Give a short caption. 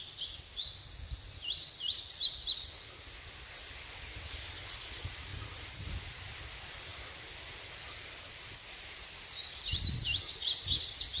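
Rural creekside summer ambience: a steady high-pitched insect drone.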